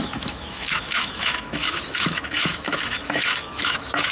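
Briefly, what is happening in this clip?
Fresh pepper and tomato being ground with a pestle in a ridged earthenware grinding bowl (asanka).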